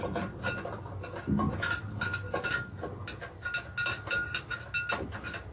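Aluminium resin vat of a Longer Orange 10 resin 3D printer being worked loose and out by hand: a run of irregular light clicks and short squeaks, busiest in the second half.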